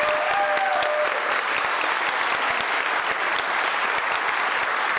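Audience applauding: dense, steady clapping from many hands, with a short pitched call from one person over it in the first second or so.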